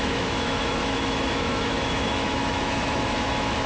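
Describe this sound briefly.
John Deere S780 combine's diesel engine running steadily at a constant speed, with an even hum that does not change pitch.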